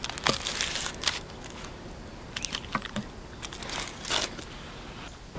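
Irregular, fairly faint crackles and crinkles of a crisp pizza crust breaking and its baking paper rustling as the pizza is handled and a slice is pulled free.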